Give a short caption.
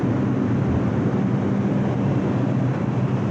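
R142 New York City subway train running through the tunnel, heard from on board: a loud, steady rumble.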